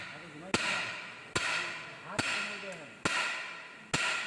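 Steady hammer blows on metal, about one a second, each ringing out and fading before the next strike.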